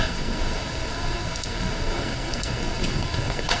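A few faint, sparse computer mouse clicks over low background hiss, two of them close together near the end.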